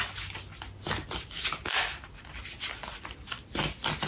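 A deck of oracle cards being shuffled by hand: a run of soft, irregular card slaps and rustles, the sharpest one about two seconds in.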